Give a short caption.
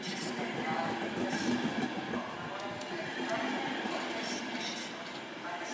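Czech Railways passenger coaches of a departing express rolling past at low speed, with wheel clicks over the rail joints and a continuous rolling rumble.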